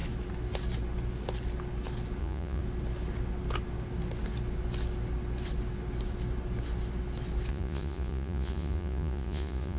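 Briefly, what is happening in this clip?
Glossy baseball trading cards being flipped and slid across one another in the hands, with faint scattered clicks and rustles, over a steady low hum.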